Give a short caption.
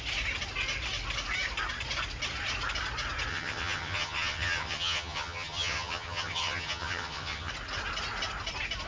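Black-crowned night herons at the nest: a continuous chatter of many short, high, rasping calls.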